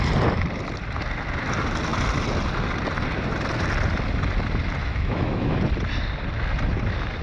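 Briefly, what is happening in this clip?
Wind buffeting the microphone of a mountain biker's point-of-view camera, over the rumble and crunch of bike tyres running fast over loose scree and gravel.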